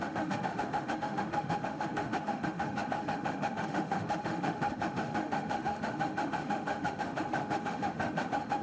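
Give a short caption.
Live-steam miniature Mogul (2-6-0) locomotive running along its track with a rapid, even mechanical beat.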